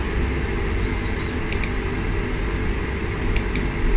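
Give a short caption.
Sharp clicks of a computer pointer button, about six in all.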